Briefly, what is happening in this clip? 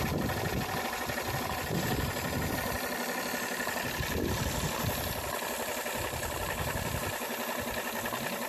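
Wilesco D21 live-steam model engine running, with a steady hiss that slowly grows quieter.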